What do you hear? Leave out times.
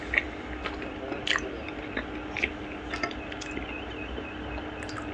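A person chewing pasta close to the microphone with the mouth closed, with soft, scattered wet mouth clicks throughout over a faint steady hum.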